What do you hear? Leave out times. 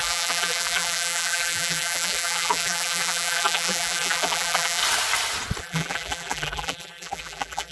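Thin raw-banana slices deep-frying in hot oil in a steel kadai: a steady sizzle with scattered crackles and spoon-stirring.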